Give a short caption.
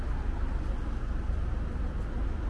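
Town street traffic: cars and vans passing on the road, a steady low rumble of engines and tyres that swells and fades several times as vehicles go by.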